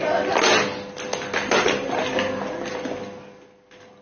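Hard plastic toy figures knocking and clattering on a tiled floor: two sharp knocks about a second apart, the first the loudest, among smaller clicks and a faint voice. The sound cuts out completely about three and a half seconds in.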